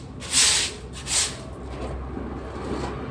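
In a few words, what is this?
broom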